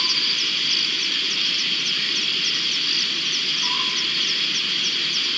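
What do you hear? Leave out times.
Night chorus of frogs and insects: a dense, steady, high-pitched trilling.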